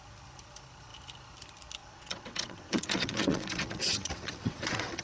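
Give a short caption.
Metal hand tools clinking and clicking on a car battery terminal, a socket wrench being fitted and worked on the positive terminal clamp.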